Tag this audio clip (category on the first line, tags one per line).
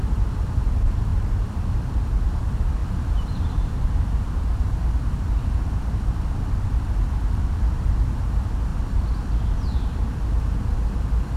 Soundscapes > Nature
field-recording
nature